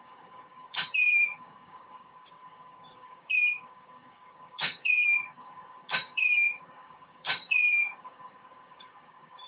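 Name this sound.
studio flash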